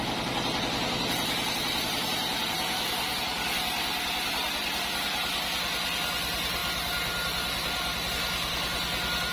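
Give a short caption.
Band sawmill running steadily.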